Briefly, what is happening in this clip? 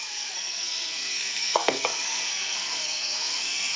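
Clockwork wind-up toys running: a steady whir of their spring-driven gears.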